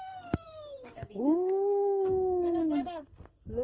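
A child's voice making long drawn-out calls rather than words: a falling call, then a loud held call of nearly two seconds, then a short one near the end.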